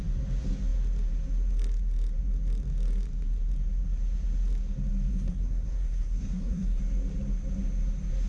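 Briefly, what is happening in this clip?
Schindler Waggon Be 4/6 tram heard from inside the car while running: a steady low rumble of steel wheels on the rails, with a motor hum whose pitch steps up and down as the tram speeds up and slows.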